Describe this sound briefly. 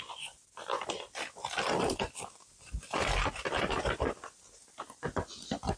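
Someone chewing a bite of homemade sushi roll, with irregular crunching in short bouts.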